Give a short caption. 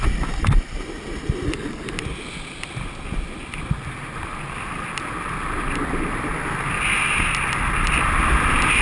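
A rider's edges sliding and hissing over groomed snow, with wind rumbling on the microphone.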